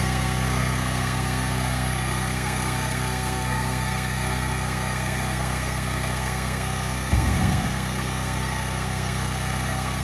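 Petrol-engine balloon inflator fan running steadily at full speed, blowing cold air into a hot air balloon envelope during cold inflation. A brief low rumble breaks in about seven seconds in.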